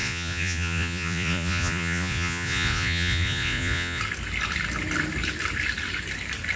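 Steady trickling and splashing of water in a small homemade plastic-bottle fountain, running from a spout into a cut-open bottle and falling in thin streams onto the stones below.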